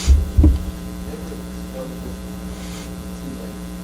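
Steady electrical mains hum from the recording chain, with two low thumps in the first second.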